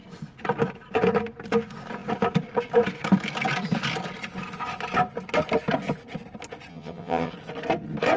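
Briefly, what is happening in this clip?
Handling noise of plastic 3D-printer parts and wiring being fitted inside a plastic enclosure.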